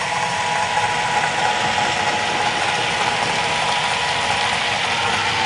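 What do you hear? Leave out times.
HO-scale model freight train rolling by behind a GP9 locomotive, its wheels clicking and rattling on the track while the Tsunami 2 sound decoder plays diesel engine sound.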